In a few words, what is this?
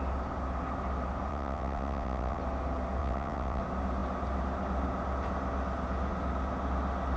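diesel locomotive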